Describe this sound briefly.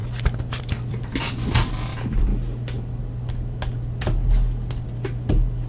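Foil trading-card pack being torn open and handled: scattered small rustles and scrapes.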